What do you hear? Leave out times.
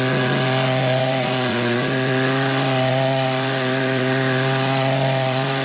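Chainsaw-driven wheeled brush cutter running steadily as its chain skims the grass and leaves just above the ground.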